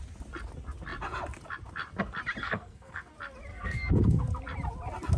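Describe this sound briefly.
A flock of domestic ducks calling with short, irregular quacks.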